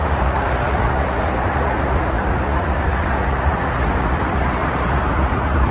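Jet aircraft engines heard across an airfield: a steady low rumble with an even rushing noise over it, without distinct events.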